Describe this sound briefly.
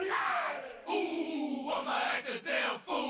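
Isolated hip-hop vocals with no beat: several voices shouting and chanting together in crunk style, held shouts sliding down in pitch.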